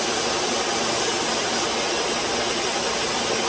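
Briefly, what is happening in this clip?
Central Machinery benchtop belt sander running steadily while the zebrawood handle scales of a pocket knife are sanded down on its belt.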